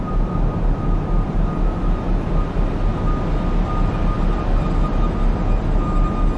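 Experimental drone composition: a dense, rumbling drone with a wavering deep bass and one steady high tone held above it.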